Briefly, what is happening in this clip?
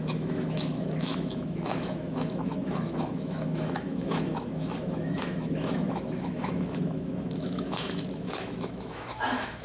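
Chewing and crunching of crispy fried chicken skin.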